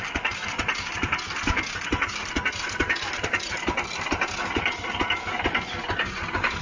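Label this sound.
stationary engine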